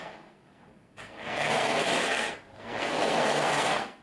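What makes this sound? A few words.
toy car motor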